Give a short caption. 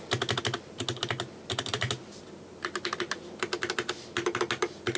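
Typing on a HyperX Alloy Origins 60 keyboard with HyperX Red linear switches and PBT keycaps.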